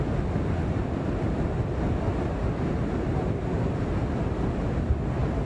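Niagara Falls, iced over but with its water still pouring down, making a steady, loud rushing noise that is heaviest in the low end.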